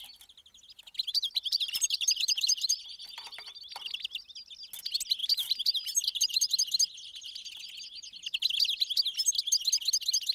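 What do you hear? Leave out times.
Caged European goldfinch decoy singing.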